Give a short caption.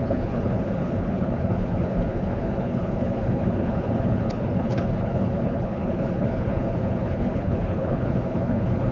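A car driving, heard from inside the cabin: a steady, even rumble of engine and road noise.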